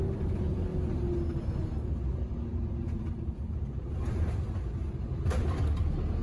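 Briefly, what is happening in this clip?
Inside a Scania OmniCity single-decker bus on the move: the engine and drivetrain run with a steady whine over road noise.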